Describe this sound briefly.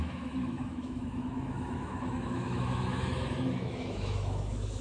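City bus engine running as the bus turns through the intersection and pulls away, over steady street traffic noise.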